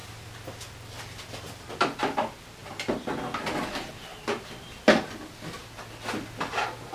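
Irregular knocks, taps and scraping as a PVC foam-board panel is handled and pushed into place against a fibreglass inner wing in a car's engine bay, with one sharper knock about four and a half seconds in.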